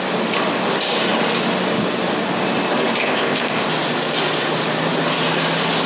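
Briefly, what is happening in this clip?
Hydraulic excavator and other site machinery running steadily with a low engine hum while the excavator's bucket digs into wet soil and sludge.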